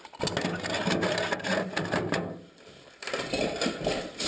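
Close, clattering handling noise as the camera is fiddled with and set in place, a dense run of clicks and knocks, followed after a short pause by footsteps crunching across a floor littered with paper and debris.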